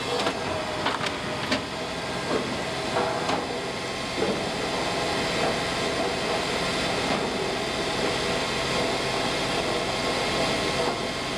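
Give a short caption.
Hakki Pilke 37 Easy firewood processor at work: a steady mechanical din as its saw cuts logs and the splitter drives them through the wedge, with many sharp knocks and clatter of split wood falling.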